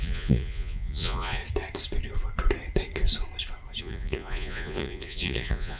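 A man whispering close to a condenser microphone, with crisp hissing on the s-sounds.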